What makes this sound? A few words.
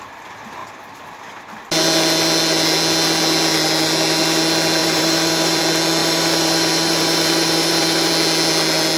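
coffee grinder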